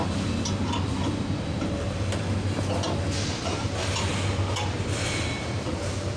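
Irregular sharp metal clicks and taps from work in an opened escalator pit, over a steady low machine hum.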